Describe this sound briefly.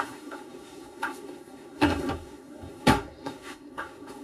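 Scattered knocks and clatters of household items being handled and set down, about eight in all.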